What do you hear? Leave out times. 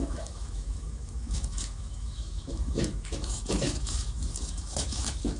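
Small wood fire crackling in a hearth, with irregular sharp pops and snaps.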